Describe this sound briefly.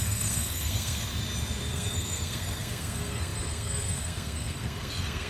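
Double-stack container cars of a freight train rolling away around a curve: a steady low rumble with faint, thin, high wheel squeals drifting above it, slowly fading.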